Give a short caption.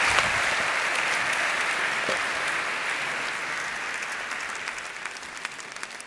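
Large audience applauding.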